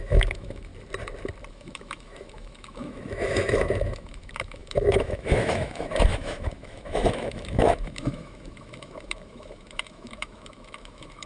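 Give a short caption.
Sea water lapping and sloshing in irregular surges, with a few sharp clicks and knocks.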